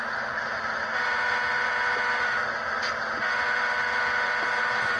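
The horn of an HO scale Intermountain ES44DC's DCC sound decoder blows twice, each blast about a second and a half long. Under it runs the decoder's steady diesel engine sound.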